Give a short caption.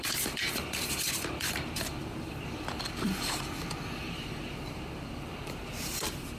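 A deck of oracle cards being shuffled by hand.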